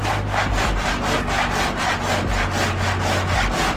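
Metal body file scraped back and forth across a VW Beetle's sheet-steel body panel in quick, even strokes, about five a second. It is file-marking: the file skims the high metal and leaves the sunken, dented spots unmarked so they can be found and worked out.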